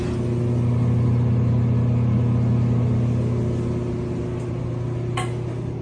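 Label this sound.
ventilation fan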